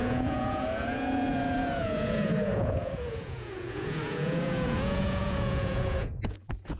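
FPV racing quadcopter's electric motors and propellers whining, the pitch rising and falling with the throttle over a rush of air, as picked up by the quad's onboard camera. The sound cuts out sharply near the end, followed by a few short knocks.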